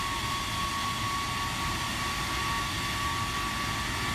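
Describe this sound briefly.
Rolls-Royce Trent 895 turbofan on a Boeing 777 running steadily in a ground engine run: a loud, even rush of jet noise with a steady high whine running through it.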